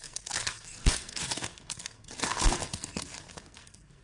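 A Panini Optic basketball card pack's foil wrapper being torn open and crinkled by hand, with a few sharper crackles. The sound fades out after about four seconds.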